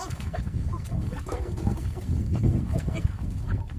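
Feet and a woven bamboo basket trap splashing and sloshing in shallow muddy paddy water, with wind rumbling on the microphone. Short high-pitched vocal calls are heard near the start and again near the end.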